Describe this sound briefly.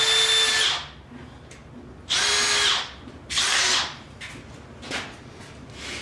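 Makita cordless drill run in several short bursts.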